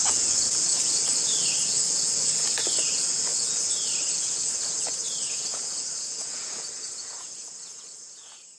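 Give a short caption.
A steady, high-pitched chorus of insects in a summer garden, with crackling and rustling of leaves as the cabbage head is cut and handled.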